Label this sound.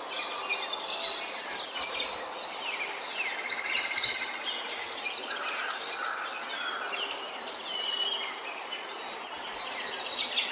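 spoon scraping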